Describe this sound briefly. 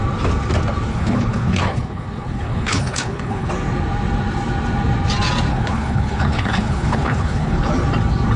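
Steady low rumble of street traffic and engines, with a few sharp metallic clinks of a ladle against a large steel cooking pot.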